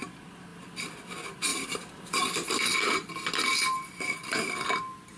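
Cylindrical metal housing cover of a Smiths vertical gyro unit being worked off its frame by hand, scraping and clinking metal on metal, with the can ringing faintly after the knocks. The handling is loudest in the middle and dies away near the end.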